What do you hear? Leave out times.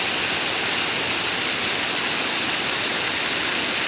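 Small rocky mountain stream rushing and splashing over stones, a steady hiss of running water.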